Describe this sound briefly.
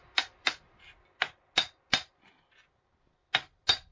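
Hammer striking a steel chisel held against a stone in a stone wall.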